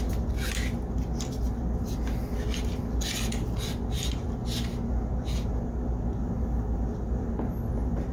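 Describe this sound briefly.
Handling noise from an AR-15's polymer buttstock and small parts being turned over and worked on by hand: a run of short plastic-and-metal clicks, taps and rubs.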